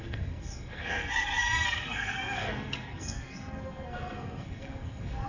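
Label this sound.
rooster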